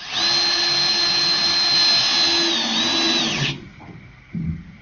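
Cordless drill driving a screw into a wooden board, running at a steady high whine for about three seconds, dipping briefly in pitch near the end and then winding down.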